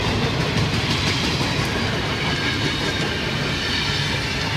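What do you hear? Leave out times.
Double-stack intermodal freight train rolling past at close range.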